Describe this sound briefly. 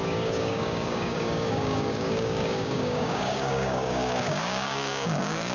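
ATV engines running under load in deep mud.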